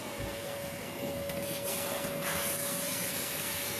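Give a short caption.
Vacuum cleaner running steadily with a constant whine, its narrow nozzle worked along the carpet edge at the skirting board.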